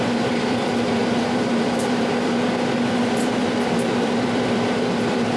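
Steady mechanical hum with a low steady tone under an even hiss, like an air conditioner or fan running, with a few faint, short high ticks.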